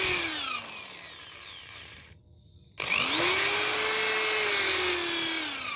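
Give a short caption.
Corded electric drill boring into a block of dark wood, in three short runs that each spin up, hold and wind down.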